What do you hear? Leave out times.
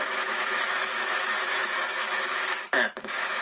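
P-SB7 spirit box in reverse sweep through stereo speakers: a steady hiss of radio static with chopped station fragments.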